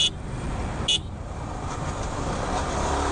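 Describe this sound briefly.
Sport motorcycle engine running under way, its pitch rising with acceleration and dropping with gear changes and throttle-off, with wind rumble on the microphone.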